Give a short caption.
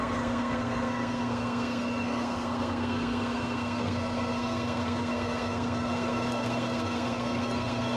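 Manual lathe running under power during single-point thread cutting.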